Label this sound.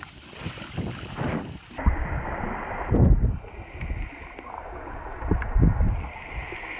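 water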